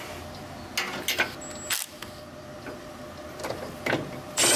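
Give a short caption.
Hand tools working bolts on a car's radiator support: a run of clicks, rattles and metal knocks, with abrupt breaks between short stretches.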